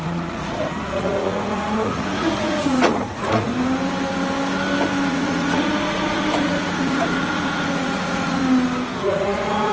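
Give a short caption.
Engine of a 1985 Kalmar LMV DB13.6-600 forklift truck running, its pitch rising and falling as it is driven and worked.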